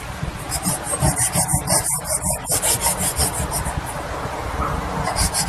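Orange wax crayon rubbing on paper in quick, even back-and-forth colouring strokes, about five or six a second, faint.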